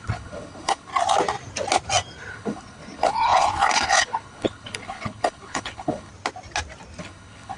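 Kitchen knife peeling green plantains: a string of short, sharp clicks and scrapes as the blade cuts and strips the skin, with a louder cluster of sounds about three and a half seconds in.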